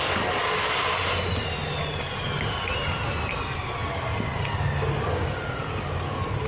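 A loud rushing machine noise stops about a second in. A faint whine then falls slowly in pitch as an electric motor winds down, with a few light clicks of a screwdriver on a terminal screw.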